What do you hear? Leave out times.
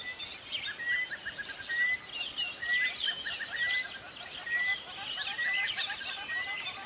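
A chorus of birds chirping and trilling.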